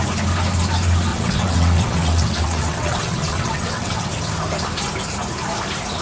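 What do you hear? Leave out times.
Steady splashing noise of running water.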